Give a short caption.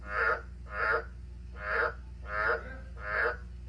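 A frog calling repeatedly.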